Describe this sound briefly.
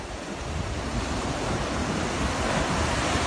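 Sea surf breaking and washing up a sandy beach.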